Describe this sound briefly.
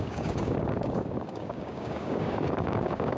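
Hoofbeats of a grey Arabian colt cantering under a rider on a sandy dirt track, mixed with the steady running noise of a car driving alongside.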